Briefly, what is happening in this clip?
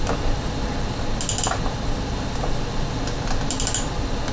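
Sharp clicks of a laptop being worked by hand, its keys or touchpad pressed.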